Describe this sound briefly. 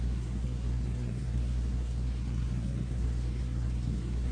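Steady low hum with an even hiss over it, unchanging throughout: the noise floor of a silent film's soundtrack, with no other sound.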